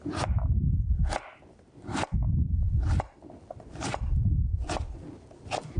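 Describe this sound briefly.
Chef's knife dicing delicata squash on a cutting board: a steady series of chops.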